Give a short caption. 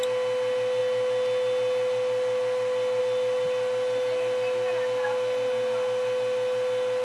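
Vacuum cleaner motor running with a steady whine.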